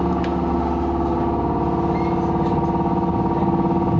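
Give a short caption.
Onboard running sound of a Chichibu Railway 7500 series electric train pulling away from a station: a steady electrical hum of several level tones over the low rumble of the running gear.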